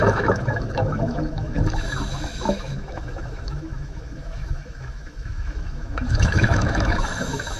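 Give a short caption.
Scuba breathing heard underwater.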